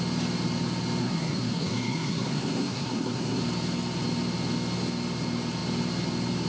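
Boat engine running steadily, a low even drone with a regular pulsing beat.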